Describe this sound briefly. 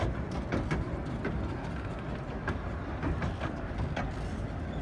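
Narrow-gauge railway coaches rolling slowly along a platform.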